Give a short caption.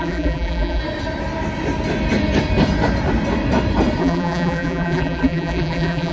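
Freight cars of a long CSX mixed freight train rolling past: a steady rumble of steel wheels on rail with clickety-clack from the rail joints, swelling louder a few times as the cars go by.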